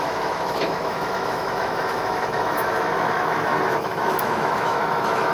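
Hunter wheel alignment lift lowering a car while its lower button is held down: a steady mechanical running sound that grows slightly louder.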